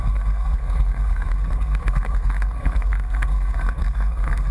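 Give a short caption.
Wind buffeting the microphone of a camera mounted on a moving road bike: a steady, loud low rumble.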